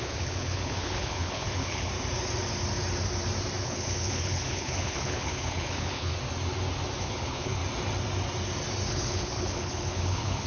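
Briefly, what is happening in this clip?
Gravity-feed compressed-air spray gun hissing steadily as it sprays epoxy primer onto a car panel, over a steady low hum.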